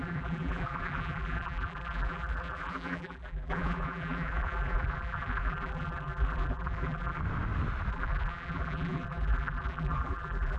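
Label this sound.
mountain bike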